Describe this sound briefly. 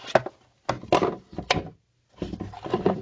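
Lid of a rigid cardboard trading-card box being worked off.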